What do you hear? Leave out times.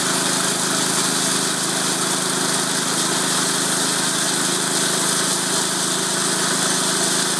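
Portable band sawmill's engine running steadily at speed while the band blade saws a slab off a log.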